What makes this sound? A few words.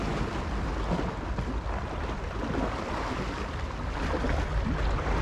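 sea waves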